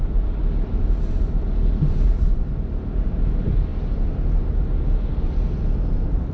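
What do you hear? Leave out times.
Car interior road noise while driving on a wet road: a steady low rumble of engine and tyres.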